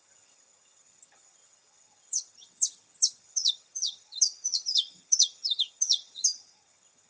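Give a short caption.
Saffron finch singing.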